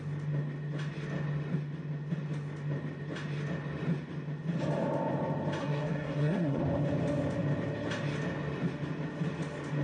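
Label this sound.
soundtrack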